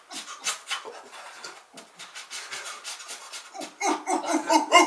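A man panting rhythmically in quick breaths, which turn into louder voiced grunts about four seconds in.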